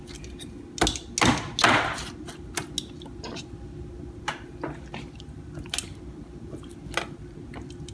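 A large kitchen knife cutting fat and skin off a raw whole chicken on a cutting board: scattered knocks and clicks as the blade and meat hit the board, the loudest three close together about a second and a half to one and a half seconds in.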